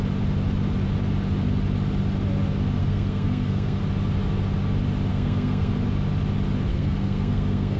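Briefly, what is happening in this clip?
Volvo 8900LE city bus engine running at a steady, unchanging pitch with a low hum, heard from inside the passenger cabin.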